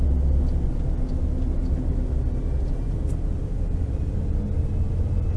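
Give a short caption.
A car being driven, heard from inside: a steady low rumble of engine and tyres on the road.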